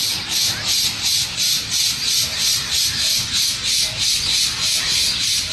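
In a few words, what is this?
insect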